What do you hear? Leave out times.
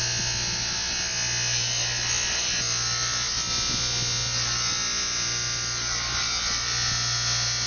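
Electric power tools running steadily.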